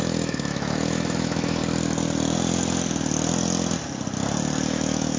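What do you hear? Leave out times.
Radio-controlled model warbird's four-stroke glow engine being run up on the ground.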